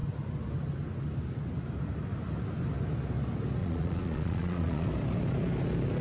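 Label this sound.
traffic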